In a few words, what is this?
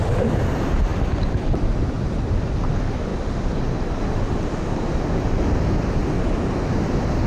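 ocean waves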